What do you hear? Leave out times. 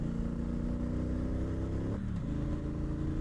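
Triumph Bonneville Speedmaster's 1200 cc parallel-twin engine heard from the saddle while riding: the revs climb under throttle, drop sharply at each upshift and climb again, many times over, with spells of steady cruising in between.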